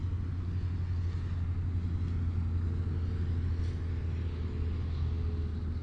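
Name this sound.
vehicle engine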